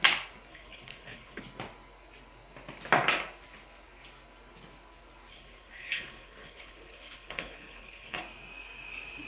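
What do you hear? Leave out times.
Small wooden clicks and knocks of Jenga blocks being handled against the tower and table.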